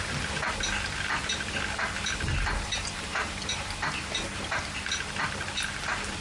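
Ross yoke low-temperature Stirling engine running slowly, its moving parts giving faint light clicks about two to three times a second, often in close pairs.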